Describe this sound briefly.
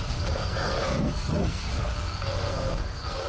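Wind buffeting the microphone over the rumble of BMX tyres rolling fast on the track surface, with a few brief knocks from the bike going over bumps.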